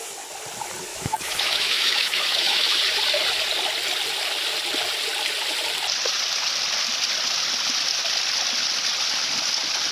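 Small forest stream trickling and splashing over wet rock ledges, a steady rush of running water that grows louder about one and a half seconds in.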